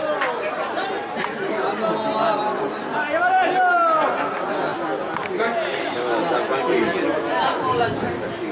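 Chatter of players' and spectators' voices during a football match, with a loud drawn-out shout about three and a half seconds in and another loud call near the end.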